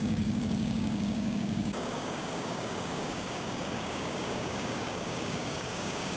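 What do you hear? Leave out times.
Cars driving through deep floodwater: an engine hum under water splashing and rushing from the tyres.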